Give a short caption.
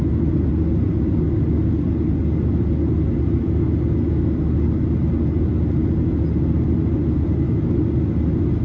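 Steady cabin roar of a Boeing 737-800 in flight: its CFM56-7B turbofan engines and the airflow over the fuselage, heard inside the cabin, with a faint steady high whine over the low rumble.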